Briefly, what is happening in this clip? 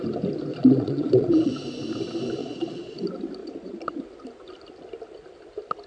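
Scuba diver's breathing heard underwater.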